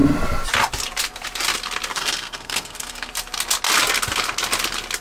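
Plastic food packaging crinkling and rustling as it is handled, with a sharper, louder rustle about three and a half seconds in. Near the end the van's heater starts up with a steady hum.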